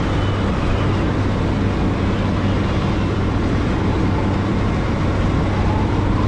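Bushcat light sport airplane in flight: the steady drone of its engine and propeller mixed with rushing wind noise.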